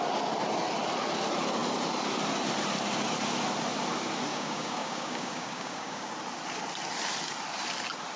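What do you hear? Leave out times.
Motor vehicle traffic.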